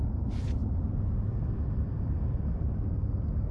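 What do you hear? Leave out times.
Wind buffeting the microphone: a steady low rumble with a few short hissing bursts.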